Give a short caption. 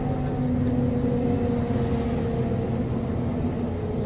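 MAZ-103 city bus heard from inside the cabin while driving: its engine and drivetrain run steadily under road noise, the engine note drifting slowly in pitch with speed.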